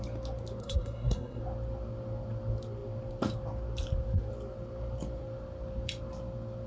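Eating sounds: scattered small clicks and mouth noises of chewing pizza, mixed with a plastic ketchup squeeze bottle being squeezed over the pizza, over a steady low hum.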